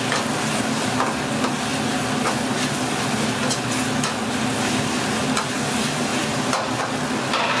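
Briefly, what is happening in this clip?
Noodles sizzling in a hot wok as a metal spatula stirs and scrapes them, with scattered clinks of metal on metal over a steady low hum.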